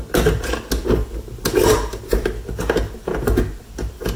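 Irregular clicks and knocks of a stand mixer's whisk attachment being worked into place on the machine, with one sharper knock a little under two seconds in; the attachment has not yet seated.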